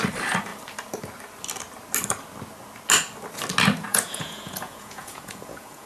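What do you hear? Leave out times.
Plastic K'nex pieces clicking as a grey connector is snapped onto a blue wheel and fitted to the model: scattered sharp clicks.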